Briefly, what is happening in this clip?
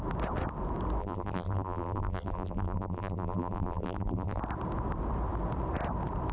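Car driving on a wet road in the rain: a steady low road rumble with a faint steady hum, overlaid by scattered, irregular sharp ticks of raindrops striking the car.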